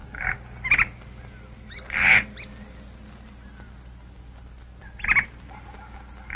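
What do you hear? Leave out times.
Birds calling.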